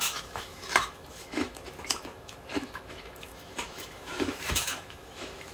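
Someone biting and chewing a frozen Gatorade ice pop: irregular crunches and clicks of ice between the teeth, with short gaps between them.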